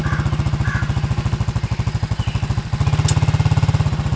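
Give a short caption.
ATV engine running at low speed under load while dragging a rear blade and chisel plow through dirt, its firing pulses steady and fast.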